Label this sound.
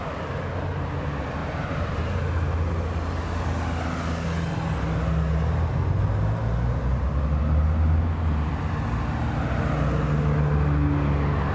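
road traffic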